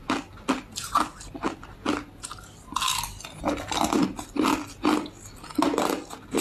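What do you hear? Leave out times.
Hard ice being bitten and chewed.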